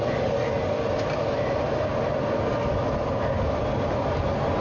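Steady, loud rushing roar of a gas burner under a large stock pot of noodle-soup broth, with a low rumble beneath it.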